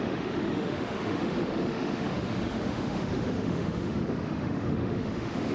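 Steady rush of small waves breaking on a sandy shore, mixed with wind buffeting the camera microphone.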